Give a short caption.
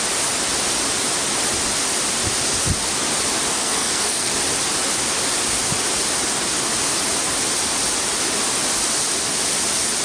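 Waterfall plunging into a pool.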